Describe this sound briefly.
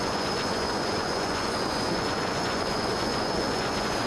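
Onboard sound of an FPV model aircraft in flight: a steady rush of wind and propeller noise with a thin, high motor whine holding nearly the same pitch.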